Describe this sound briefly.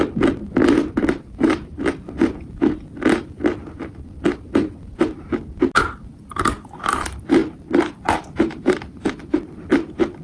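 Close-miked crunching of a block of dry chalk coated in paste being bitten and chewed.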